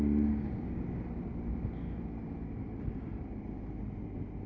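A motorcycle riding at road speed, heard from the rider's seat: its engine note is steady, then drops away under a second in. Wind and road noise then carry on as the bike slows.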